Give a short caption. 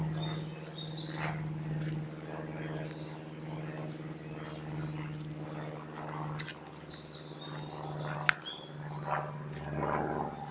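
Footsteps on a woodland dirt path, with small birds chirping and a steady low hum throughout.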